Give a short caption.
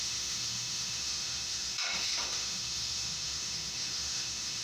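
Food sizzling in a frying pan on a gas stove while being stirred with a spatula. Several sharp clanks of the spatula against the pan.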